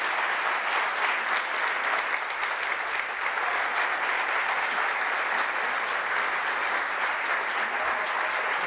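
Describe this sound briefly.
Audience applauding, a dense, steady round of clapping that holds without letting up for the whole half minute.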